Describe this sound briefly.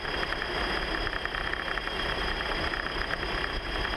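Steady motor noise from the vehicle carrying the camera at a running pace, with a constant high whine over it.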